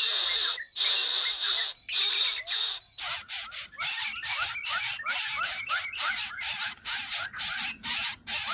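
Greater coucal nestlings begging with repeated hissing rasps. The rasps come about once a second at first, then from about two and a half seconds in faster, about two a second, each with a short rising note.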